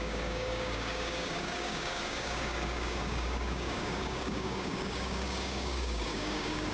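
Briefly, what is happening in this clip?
Two coupled Class 172 Turbostar diesel multiple units pulling out at low speed, their underfloor diesel engines running with a low, steady drone over wheel and rail noise.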